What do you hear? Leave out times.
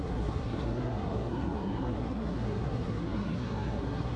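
Ducati Monster 1200's L-twin engine under hard riding: the revs climb and fall again and again as it runs up through the gears and backs off for the bends.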